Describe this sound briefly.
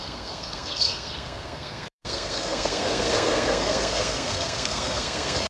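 Small fountain jets splashing into a pool, a steady rush of falling water.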